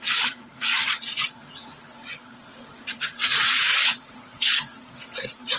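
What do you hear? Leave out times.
Insects chirring steadily, with a continuous high, pulsing drone. A few brief handling and rubbing noises come over it.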